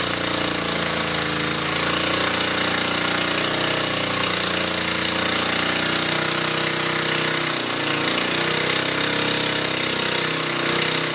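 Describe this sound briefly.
Honda CX V-twin motorcycle engine running through a freshly heat-wrapped exhaust on its first fire-up. It idles with the throttle worked now and then, the revs rising and falling a little.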